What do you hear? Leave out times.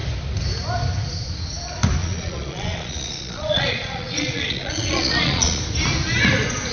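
Basketball game sounds in a gymnasium: a basketball bouncing on the hardwood court amid the indistinct voices of players and spectators.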